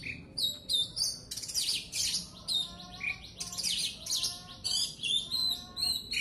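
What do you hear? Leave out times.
Oriental magpie-robin (kacer) singing in full, unbroken voice: a fast, dense run of varied high whistles and chirps with hardly a pause.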